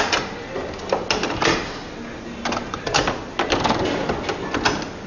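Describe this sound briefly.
Irregular sharp clicks, knocks and rattles of a man working at a shuttered wooden door, its latch and handle clattering.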